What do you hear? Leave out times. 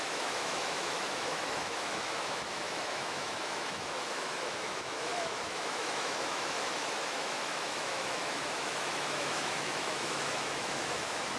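Ocean surf washing steadily onto the beach, mixed with wind rumbling on the microphone.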